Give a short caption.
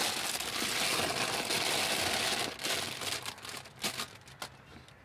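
Plastic bag crinkling and rustling as it is handled.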